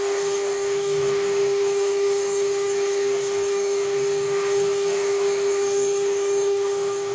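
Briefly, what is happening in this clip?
Water-cooled spindle of a small CNC router running with a steady high whine while engraving plastic, a lower hum coming and going a few times underneath.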